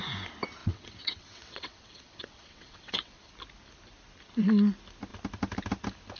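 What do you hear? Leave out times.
A person eating: chewing a mouthful of bread and drinking coffee from a glass to wash it down. Scattered small clicks and taps run through it.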